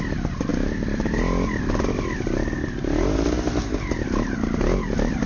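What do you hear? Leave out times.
Trials motorcycle engine running under load off-road, its pitch rising and falling constantly as the throttle is worked on and off over rough ground.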